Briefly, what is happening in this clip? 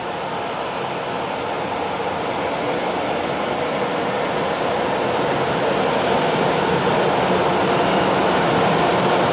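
Locomotive-hauled train rolling through a station: the steady rumble of wheels on rail grows louder as it approaches and passes.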